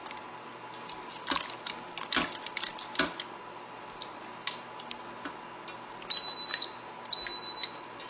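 Silicone spatula stirring thick stew in an Instant Pot's stainless steel inner pot, with a few knocks and scrapes against the metal. About five and a half seconds in, the Instant Pot beeps three times, high and even, about a second apart, the signal that the sauté setting has started heating.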